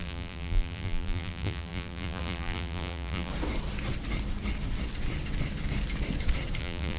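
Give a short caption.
Stainless-steel soft-tissue scraping tool stroking over oiled skin on a muscular back, a faint scratchy sound made of many small irregular ticks.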